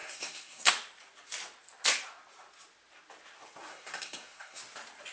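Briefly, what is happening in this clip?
Masking tape and a paper installation template being peeled off a car's door panel.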